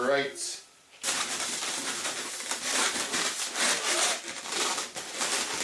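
Latex modelling balloons squeaking and rubbing as they are handled and twisted. It opens with a short wavering squeal that rises in pitch, then after a brief pause turns into continuous rubbing and squeaking of the rubber.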